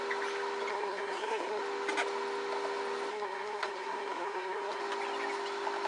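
High-reach demolition excavator running with a steady mechanical hum from its engine and hydraulics, with a few sharp knocks, the loudest about three and a half seconds in.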